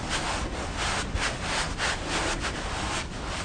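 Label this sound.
paint brush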